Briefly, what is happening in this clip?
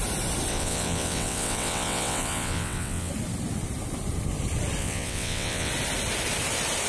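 Small sea waves breaking and washing up on a sandy beach.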